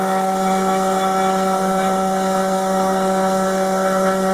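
A desktop CNC engraver's spindle motor running at a steady speed while its bit mills a pocket in hardwood. It makes an even, unchanging whine over a hiss.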